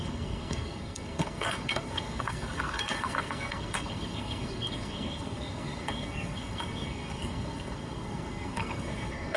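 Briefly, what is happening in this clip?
Metal camp cookware being handled: a run of small clinks and rattles.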